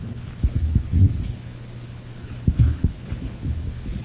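Steady low electrical hum from the room's sound system, with a few soft low thuds about a second in and again near the end, and a brief hesitant "um".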